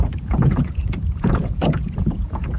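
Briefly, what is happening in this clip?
Water slapping against a small boat's hull, with many irregular knocks and splashes as a hooked channel catfish is reeled up beside the boat, over a steady low rumble.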